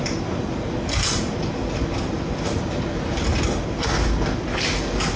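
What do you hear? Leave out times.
A series of sharp creaks and knocks, about half a dozen.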